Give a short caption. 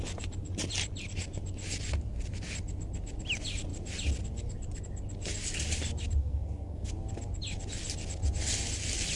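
Ducklings peeping faintly now and then, short high chirps scattered among soft clicks over a low outdoor hiss.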